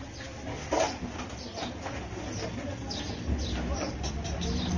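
Tailor's scissors snipping and trimming cotton pocket lining, with the cloth rustling as it is handled; a few short snips come through.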